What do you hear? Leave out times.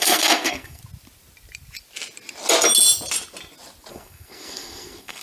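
Metal hand tools clinking and clattering as they are rummaged through in search of the right size wrench. The sound comes in bursts with quiet gaps.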